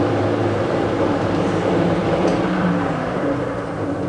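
Milling machine running, its spindle turning the INT30 tool adaptor: a steady motor and spindle hum that eases slightly near the end.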